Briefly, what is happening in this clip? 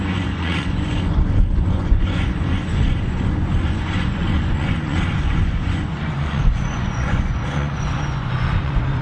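Volvo BM 810 Turbo tractor's turbocharged diesel engine running hard under plough load.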